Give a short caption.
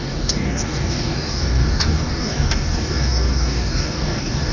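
Car cabin noise while driving slowly on snow: a steady low engine and road rumble with a high hiss over it that drops out briefly a few times, and a few light clicks.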